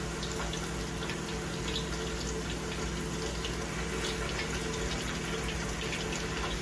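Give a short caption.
Battered squid deep-frying in a small saucepan of hot oil: a steady sizzle dotted with small pops and crackles.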